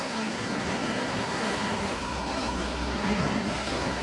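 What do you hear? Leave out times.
Concrete pump truck running steadily, its engine and pump making a continuous mechanical drone as concrete is pumped through the delivery hose.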